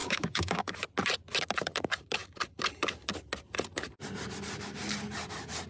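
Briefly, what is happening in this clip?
Toothbrush bristles scrubbing a minivan's plastic interior trim in rapid back-and-forth strokes.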